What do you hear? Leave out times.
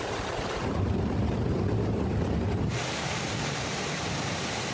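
Strong wind and heavy rain heard through a phone's microphone as a steady rushing noise.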